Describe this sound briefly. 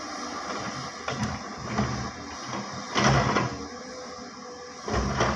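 Hyundai crawler excavator working: a steady diesel engine and hydraulic hum with four short louder surges as the bucket digs into and lifts soil.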